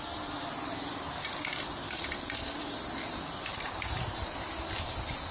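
Aerosol can of spray adhesive hissing steadily as it lays a light coat of glue onto a mount board, with a few faint ticks along the way.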